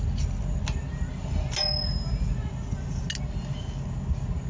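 Two sharp metallic clinks about a second and a half apart, the first ringing briefly, over a steady low rumble.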